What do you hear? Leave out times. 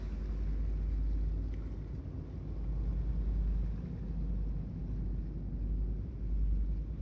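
Wind buffeting the phone's microphone with a heavy low rumble, over the sea washing against rocks.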